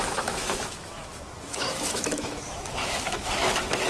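A dove cooing, over rustling and crackling of dry brush and grass as scale RC trucks are lifted out of and pushed through it; the loudest crackles come near the end.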